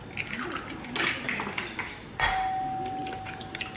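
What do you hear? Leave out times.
Eggs being cracked on the rim of a glass mixing bowl: small taps and shell crackles.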